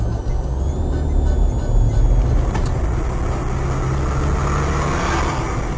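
Steady engine and road noise of a moving road vehicle. It gets louder and more even about one and a half to two and a half seconds in.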